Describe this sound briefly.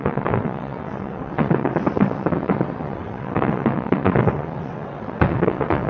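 A large fireworks display going off a few hundred metres away.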